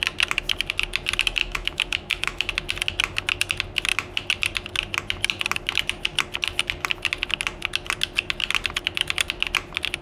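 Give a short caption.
Continuous typing on a Geonworks Frog mechanical keyboard with an aluminium plate, lubed TTC Flaming Snow linear switches and CRP Desko keycaps, with no foam or dampening: a dense, steady stream of keystrokes.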